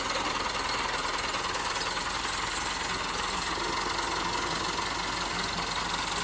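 Massey Ferguson 385 tractor's four-cylinder diesel engine running steadily as the tractor drives through the mud of a rice paddy.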